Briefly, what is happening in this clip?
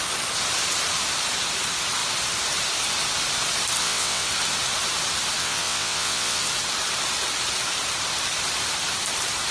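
Steady rain falling on garden leaves and wet stone paving: an even, constant hiss with occasional sharper single drop hits.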